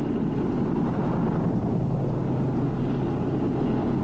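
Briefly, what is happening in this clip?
A car approaching on the road, its engine and tyre noise growing steadily louder.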